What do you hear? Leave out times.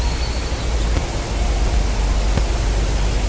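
Steady, loud rush of wind with a deep rumble buffeting the microphone. Faint, short, high chirps of small birds come now and then through the noise.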